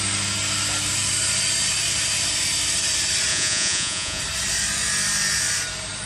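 Electric grinder running against steel, a steady high hiss of abrasion over the motor's hum. It eases off about five and a half seconds in, comes back briefly and stops shortly before the end.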